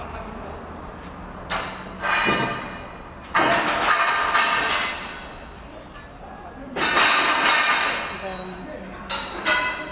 Next to the Louvre, Paris, France - Disassembling a scaffold in front of the Louvre, Paris.
Disassembling a scaffold in front of the Louvre, Paris.